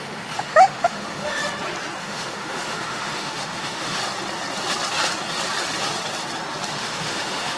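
Puppy giving two short, high whimpers about a second in, over a steady background hiss.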